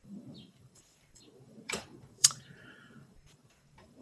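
A few faint clicks from a computer being operated at a desk, the sharpest about two and a half seconds in and followed by a brief faint tone, over quiet room tone.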